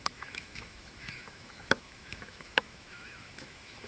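A football being kicked on an artificial-turf pitch: a few sharp thuds, the two loudest about two and three seconds in, with fainter knocks between them.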